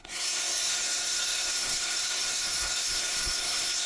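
A power tool spins up about a quarter second in and runs steadily, a brass wire wheel scrubbing the top deck of a Honda B18B1 engine block clean so the head gasket can bite.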